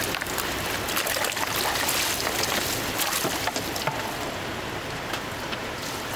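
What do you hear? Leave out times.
Water running and splashing as live flatfish are transferred between the tanks of live-fish trucks, with a dense patter of small splashes throughout.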